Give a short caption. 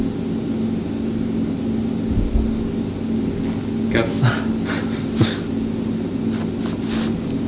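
Steady low electrical hum.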